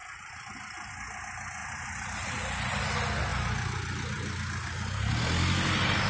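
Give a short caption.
Traffic passing close on a paved road.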